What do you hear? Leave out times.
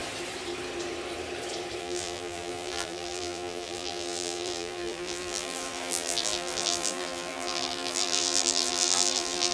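Fadal CNC vertical mill cutting an aluminum footpeg: a steady spindle whine of several held tones under a spraying hiss of coolant, with chips pattering against the enclosure.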